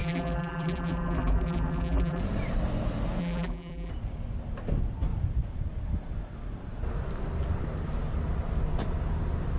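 Outdoor street sound: road traffic running past, with low wind rumble on the microphone. The sound changes abruptly twice, at about three and a half and six and a half seconds in, and is thinner with a few light clicks in the later part.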